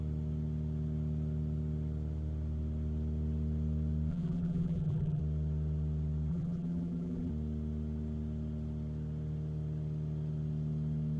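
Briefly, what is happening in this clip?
Steady drone of a small twin-engine propeller plane heard from inside the cabin, with a slow rise and fall in places as the engines drift in and out of step.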